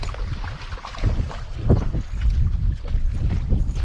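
Wind rumbling on the microphone, with splashing from a hooked fish thrashing at the water's surface.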